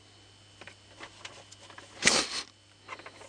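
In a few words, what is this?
hammer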